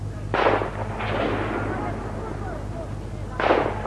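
Two gunshots about three seconds apart, each followed by a rolling echo, over a steady low hum.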